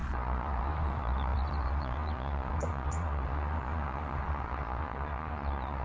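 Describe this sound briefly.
Steady low rumble and hiss of road traffic, with a few faint, high bird chirps scattered through it.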